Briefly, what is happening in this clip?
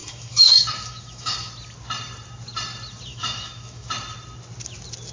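Backyard chickens calling.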